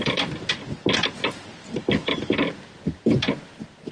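A blade cutting into pumpkin while it is carved: irregular short clicks and scraping strokes, several a second, coming in small clusters.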